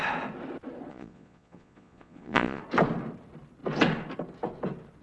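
Several thuds and knocks with rough scraping between them, as the iron bars of a window and the wall below them are handled.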